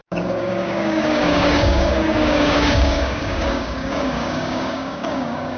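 Car engine running and revving, its pitch shifting slowly, with two swells of louder noise about two and three seconds in.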